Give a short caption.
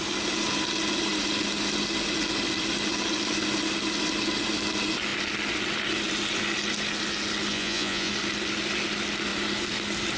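Chopped onion and garlic sizzling as they sauté in hot oil in a clay pot.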